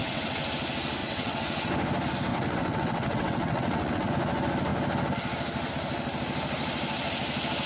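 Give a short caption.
Engine-driven circular saw sawmill running steadily, its blade ripping gempol wood into boards.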